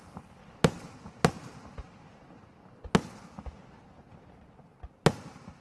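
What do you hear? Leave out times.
Professional fireworks display.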